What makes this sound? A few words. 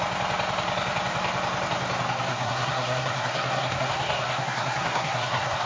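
motorcycle engine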